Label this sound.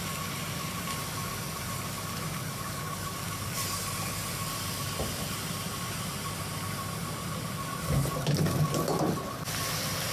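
wok sizzle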